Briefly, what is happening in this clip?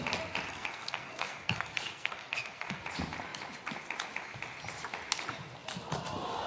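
Table tennis rallies: a celluloid ball clicking sharply off rackets and the table in an irregular run of hits, with voices in the hall behind.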